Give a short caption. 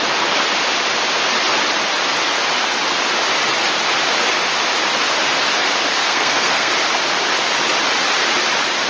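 Waterfall pouring and splashing down a rock face: a steady, loud rush of water.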